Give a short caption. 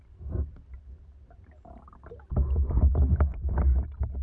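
Underwater recording: water noise with many sharp clicks and crackles over a low rumble, surging loud a few times.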